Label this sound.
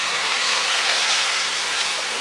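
waves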